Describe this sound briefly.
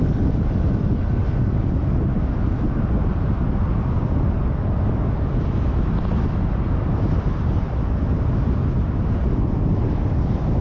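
Steady wind noise on the microphone over road and traffic noise from a car driving along city streets.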